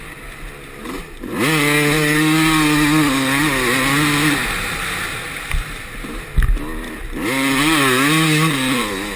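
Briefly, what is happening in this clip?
Dirt bike engine revving up and down again and again as it is ridden around a motocross track, heard over wind noise on a helmet-mounted camera.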